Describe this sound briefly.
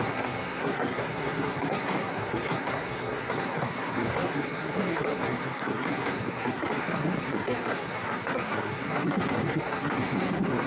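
Open-sided narrow-gauge railway carriage running along the track.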